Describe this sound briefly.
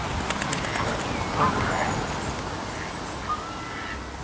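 Outdoor park ambience: scattered short bird calls over a steady low rumble.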